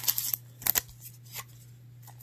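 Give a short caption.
Baseball cards being handled and slid into clear plastic soft sleeves.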